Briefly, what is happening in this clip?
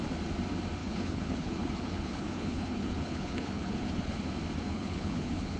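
GO Transit bi-level passenger coach running at speed, heard from inside: a steady rumble of wheels on rail.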